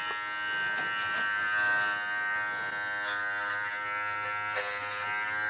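Joyzee Hornet adjustable-blade dog clipper running on high at its 10 blade setting, a steady electric buzz as it shaves the hair from a dog's paw pads.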